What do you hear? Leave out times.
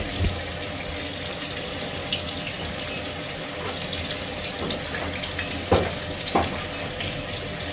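Water pouring steadily from a Midea top-loading washing machine's inlet into its tub as the machine fills.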